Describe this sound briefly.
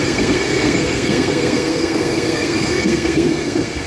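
Avanti West Coast passenger train running past the platform, its wheel-and-rail noise steady.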